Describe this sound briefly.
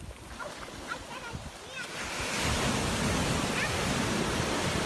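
Surf breaking and washing up a sandy beach.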